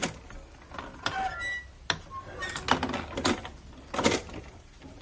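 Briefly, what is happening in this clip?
Wooden screen door on a metal spring hinge being worked again and again, banging and rattling against its frame with short squeaks from the hinge.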